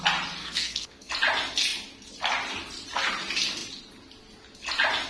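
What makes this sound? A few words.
water splashing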